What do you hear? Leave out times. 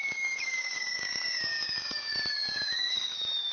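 Sparking fireworks crackling and popping rapidly and continuously.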